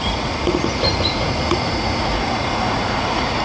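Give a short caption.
Open-field ambience: a faint low drone from a distant John Deere 6910 tractor at work.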